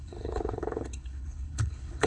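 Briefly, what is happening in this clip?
Small clicks and light metallic clinks of a disassembled smartphone and small repair tools being handled.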